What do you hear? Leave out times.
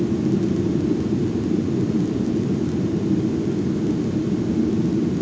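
Steady jet engine and airflow noise inside the cabin of a Boeing 737-800 climbing after takeoff: an even, unbroken low rumble with a hiss above it.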